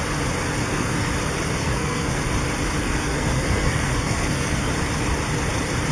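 Steady low rumble of idling road-vehicle engines with a constant hiss, no distinct events.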